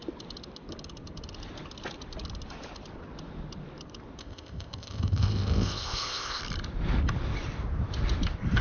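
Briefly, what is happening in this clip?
Spinning reel's drag clicking in quick, uneven runs as a hooked crevalle jack pulls line.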